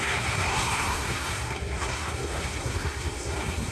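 Water from a garden hose splashing onto a muddy rotary tiller and the wet ground, strongest for the first second and a half and then softer, over a steady low hum.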